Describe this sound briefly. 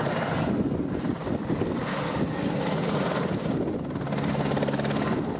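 PZL W-3A Sokol helicopter in flight.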